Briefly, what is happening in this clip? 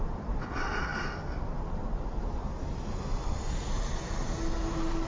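Film soundtrack.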